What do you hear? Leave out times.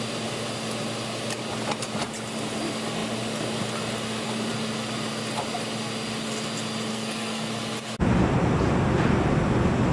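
Steady hum of a commuter train car's ventilation heard from inside the car, with a low drone.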